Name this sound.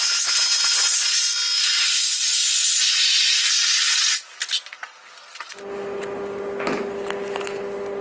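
spray hiss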